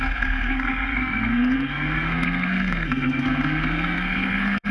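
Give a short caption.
Honda Hornet motorcycle engine on the move, over steady road and wind noise.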